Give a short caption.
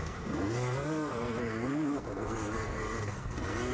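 Honda CR250 two-stroke single-cylinder motocross engine heard from on the bike, its pitch climbing and dropping again and again as the rider accelerates and backs off around a dirt track.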